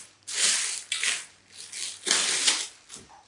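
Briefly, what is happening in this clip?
Plastic bag rustling and crinkling in bursts as a steel mounting arm is pulled out of it.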